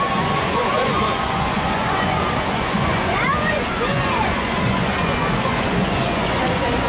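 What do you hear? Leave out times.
Parade crowd: many voices talking and calling out at once, a steady hubbub of overlapping speech with no single voice standing out.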